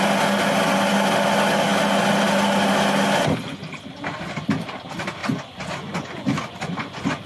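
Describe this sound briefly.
Hoover H-Wash 350 front-loading washing machine mid-wash on a cotton cycle.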